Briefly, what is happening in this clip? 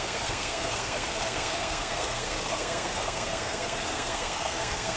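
Water falling in thin streams down a rock face and splashing, a steady, even rush that does not change.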